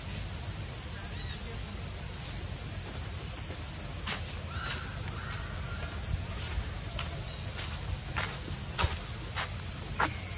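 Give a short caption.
Forest insects droning, one steady high-pitched tone throughout.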